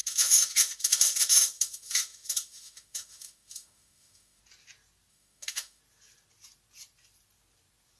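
Brass lamp fitter and its retaining nut being turned down by hand on the socket's threads: a quick run of light metallic scraping and clicking for about three seconds, then a few scattered clicks.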